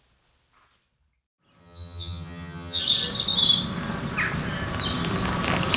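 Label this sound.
birds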